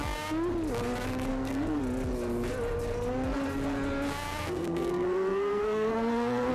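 Kawasaki Z1000's inline-four engine under way, loud, its pitch climbing and dropping back several times as the throttle is worked.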